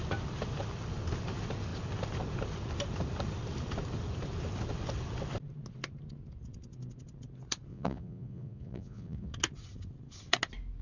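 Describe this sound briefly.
Stir-frying in a pan with metal tongs over a steady low stove rumble, with a few sharp clicks of the tongs against the pan.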